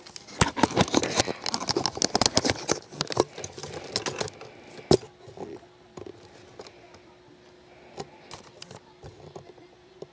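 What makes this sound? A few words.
box fan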